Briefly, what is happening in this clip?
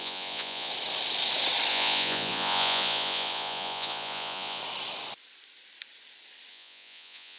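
Storm water boiling up around a manhole cover with a loud, steady rush: the storm sewer is overwhelmed by flash-flood rainfall and is pushing the water back out.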